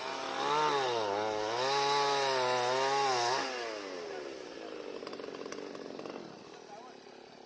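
Chainsaw running under load as it cuts felled tree trunks, its engine pitch rising and falling; it drops to a quieter running sound about three and a half seconds in.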